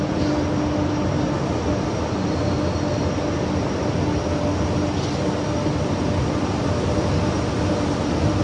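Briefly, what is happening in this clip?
Steady machinery noise with a constant hum, unchanging throughout.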